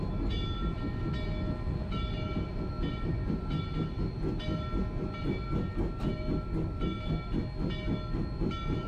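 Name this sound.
steam locomotive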